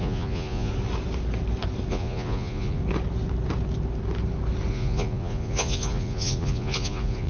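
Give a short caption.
Close-up biting, chewing and crunching of extra crispy fried chicken breading.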